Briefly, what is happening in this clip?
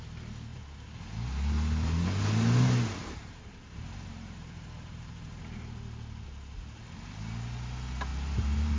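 Jeep Wrangler engine revving in repeated bursts, pitch rising and falling, as the Jeep struggles through deep snow.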